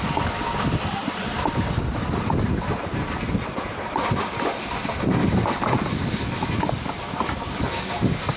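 Wind rushing on the microphone as a steady hiss, with scattered small clicks and knocks and a few brief faint high notes.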